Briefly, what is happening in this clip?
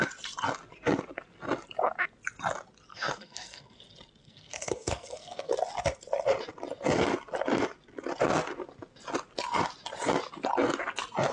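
Close-miked mouth sounds of frozen ice sticks coated in green powder being bitten and chewed.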